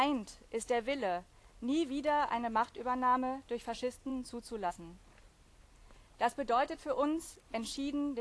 Altonaer Blutsonntag - Gedenktag Justizopfer Altonaer Blutsonntag, 01.08.2009. Teil 2
Rede von Nicole Drücker, Mitglied der VVN-BdA
Hamburg, 1 August 2009